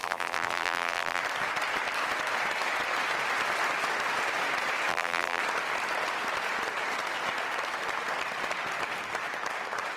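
Studio audience applauding, a steady dense clapping that eases off slightly near the end.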